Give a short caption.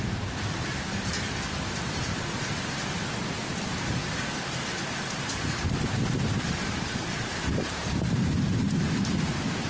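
Heavy thunderstorm rain falling steadily, with thunder rumbling several times over it.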